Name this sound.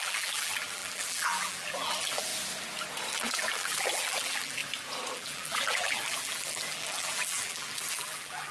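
water splashing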